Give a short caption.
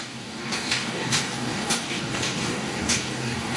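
Metal spatula scraping and clacking against a large flat iron pav bhaji tawa as chopped tomatoes and capsicum are stirred and fried in a steady sizzle.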